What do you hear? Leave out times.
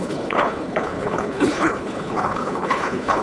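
Steady murmur of a snooker hall audience.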